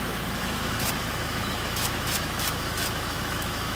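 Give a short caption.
Safari vehicle's engine idling with a steady low hum, with a few faint clicks over it.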